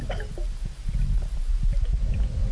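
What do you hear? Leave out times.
Underwater sound of a scuba dive beneath lake ice.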